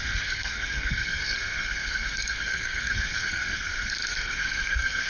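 Steady high-pitched chorus of night insects, with two faint brief clicks about two and three and a half seconds in.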